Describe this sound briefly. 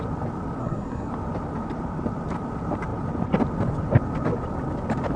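Scattered clicks and light knocks of a wrench and of metal and plastic parts being handled, over a steady hum and hiss.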